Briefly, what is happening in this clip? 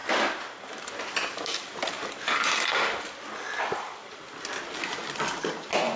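Hard plastic clattering and knocking from a toddler's CAT ride-on toy truck being handled and pushed over a tile floor, its plastic wheels scraping and rolling on the tiles, with several sharp knocks.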